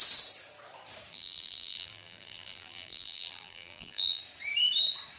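Caged kolibri ninja sunbird: a brief flutter of wings near the start as it hops perches, then two short, harsh, buzzy high trills and a quick run of sharp chirping notes.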